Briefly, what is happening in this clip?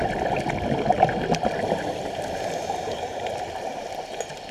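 Muffled underwater rushing and bubbling, heard through a submerged camera, with scuba bubbles from divers' exhalations.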